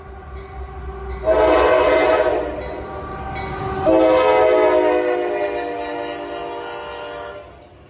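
Air horn of a CSX GE AC44CW diesel locomotive leading a coal train: a short blast about a second in, then a long blast from about four seconds in that fades out near the end. This is the close of the long-long-short-long grade-crossing signal. Under the horn, the loaded train rumbles as it rolls past.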